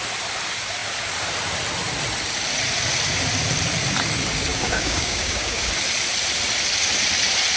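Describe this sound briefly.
Steady rushing of a small waterfall and stream cascading over rock ledges, an even hiss throughout.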